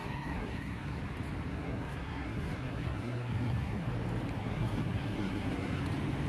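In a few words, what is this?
road traffic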